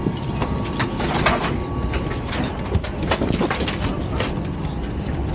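Airliner cabin noise: a steady low hum of the cabin air, with rustling and light knocks as a bag is handled at an open overhead bin, and one sharper knock about two and a half seconds in.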